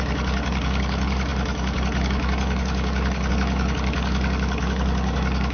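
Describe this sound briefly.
The engine of a 1972 Iwate Fuji Sangyo T50 logging tractor, just brought back to life, running with a rapid, even beat.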